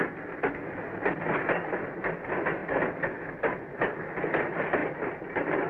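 Steel wheels of a heavy loaded gondola car coasting free down from a classification-yard hump, clicking and knocking irregularly over rail joints and switch points above a steady rolling rumble.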